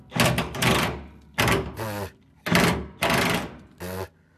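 Cordless half-inch impact wrench hammering on a fuel-tank strap bolt in about five short bursts, loosening it.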